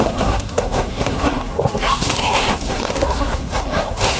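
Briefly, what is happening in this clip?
Mouthful of powdery freezer frost crunching as it is chewed, a dense run of crisp crackles.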